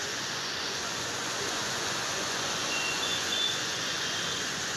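Heavy rain pouring steadily, a dense even hiss. A faint high-pitched tone sounds briefly about two and a half seconds in.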